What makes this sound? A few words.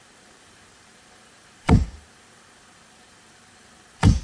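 dartboard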